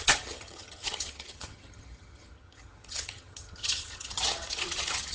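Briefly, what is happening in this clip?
Foil trading-card pack wrappers being torn open and crinkled by hand, in repeated bursts of rustling and crackling.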